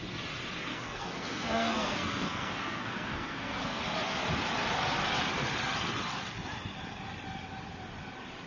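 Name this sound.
vehicle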